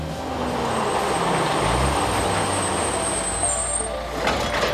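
Tadano truck crane driving and braking in a brake test: loud tyre and engine noise, with a thin high-pitched squeal for a few seconds and a few sharp knocks near the end.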